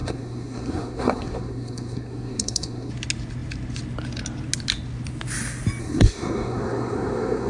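Scattered small clicks and handling noises of objects being moved close to the microphone, with one sharp knock about six seconds in, the loudest sound.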